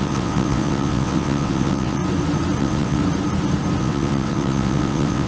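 GM 5.3-litre Vortec V8 idling steadily, its lifter tap at the front cylinders sounding much reduced to the owner after running transmission fluid in the oil. It is switched off near the end and the sound dies away.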